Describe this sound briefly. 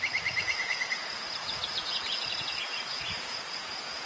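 Outdoor ambience: a steady high-pitched insect drone over a hiss.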